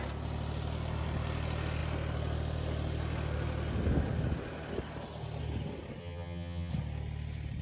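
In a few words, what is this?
engine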